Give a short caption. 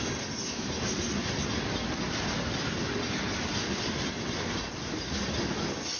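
Open-top wetrock hopper cars of a freight train rolling past close by, with the steady rumble and clatter of steel wheels on the rail.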